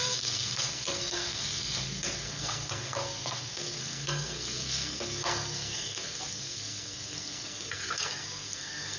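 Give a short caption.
Sliced onions and curry leaves sizzling in oil in a stainless steel kadai as they fry toward light golden, with a spatula knocking and scraping against the pan now and then as they are stirred.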